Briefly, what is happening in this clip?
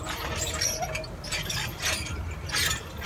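Outdoor elliptical-style exercise machine in use.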